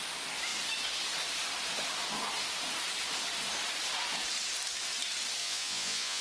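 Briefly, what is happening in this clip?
A hailstorm: hail and rain pelting a patio and the house in a steady, dense crackling hiss.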